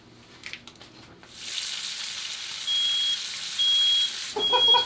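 Bacon sizzling in a frying pan on a gas stove, the sizzle starting suddenly about one and a half seconds in. About three seconds in, a smoke alarm starts beeping: a high, steady beep about half a second long, repeating roughly once a second. The alarm is set off by smoke from the frying, with the galley ventilation not turned on.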